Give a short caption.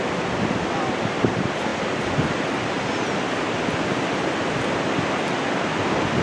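Ocean surf washing steadily, with wind buffeting the microphone in short low thumps now and then.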